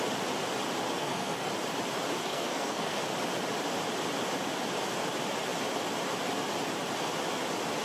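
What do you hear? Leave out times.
River water rushing, a steady even wash of sound with no separate splashes or gurgles standing out.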